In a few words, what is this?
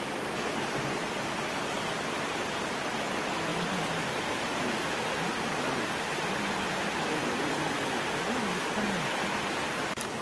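stream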